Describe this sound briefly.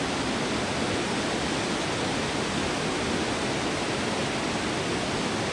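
Steady rushing of river rapids.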